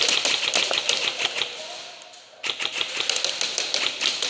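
Airsoft guns firing on full auto, a rapid string of sharp clacking shots in two long bursts with a pause of about a second between them.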